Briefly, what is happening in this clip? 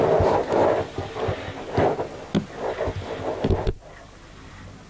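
Grass rustling and handling noise on the camcorder microphone as the camera is pushed out through the vegetation.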